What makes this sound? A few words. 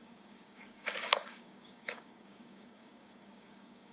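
cricket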